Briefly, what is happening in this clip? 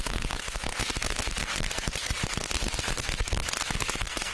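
Rabiator 500 black-powder firecracker chain going off.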